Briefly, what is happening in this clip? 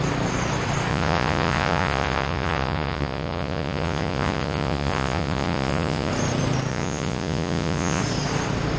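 Motorcycle engine running steadily under way, with an even rushing noise over it.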